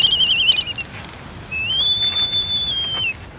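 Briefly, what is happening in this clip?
A series of high whistled tones over a steady hiss. First comes a warbling note.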